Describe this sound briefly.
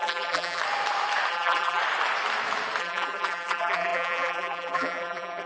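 Basketball game play in an echoing gym.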